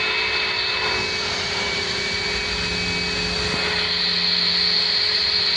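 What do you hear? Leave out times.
Wet-vac carpet extractor running steadily with a high whine, drawing water through a clear upholstery nozzle worked over fabric seats and carpet.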